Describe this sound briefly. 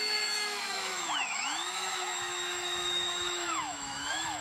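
Electric DC motor spinning the propeller of a small homemade airboat, whining loudly with its pitch rising, holding and dropping again and again as the throttle is changed by remote control.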